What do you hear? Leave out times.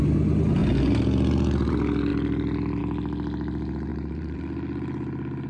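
Exhaust of a 1997 Ford F-150's 5.4 Triton V8 running true dual straight pipes with no catalytic converters, loud as the truck accelerates and drives.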